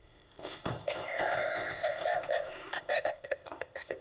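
A person laughing in repeated bursts, starting about half a second in, with a few sharp knocks between the laughs.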